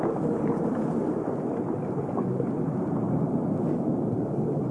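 Steady low rushing water noise, like underwater ambience, with no clear rhythm or tune.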